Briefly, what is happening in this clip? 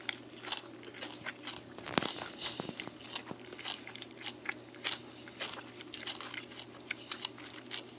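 A person chewing and biting crunchy food.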